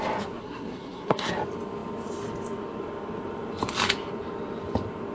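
Chef's knife slicing green onion on a plastic cutting board: a handful of sharp, irregular taps of the blade on the board, two of them close together about three and a half seconds in.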